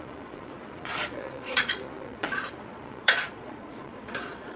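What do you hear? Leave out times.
A steel spoon clinks and scrapes irregularly against a stainless-steel bowl as freshly churned butter is worked in cold water to wash out the buttermilk.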